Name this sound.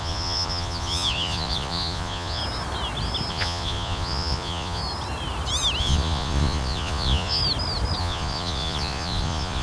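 songbird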